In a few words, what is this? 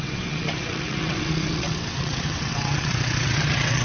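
vehicle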